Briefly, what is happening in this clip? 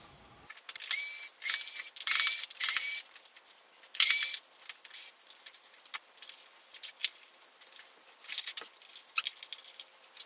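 Sped-up disassembly of a plastic upright vacuum cleaner: a dense, irregular run of quick clicks, clatters, rattles and squeaks from plastic parts, screws and tools.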